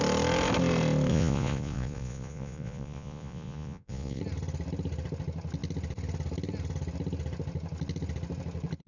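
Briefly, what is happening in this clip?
Royal Enfield Bullet Classic's single-cylinder engine started up after an oil change.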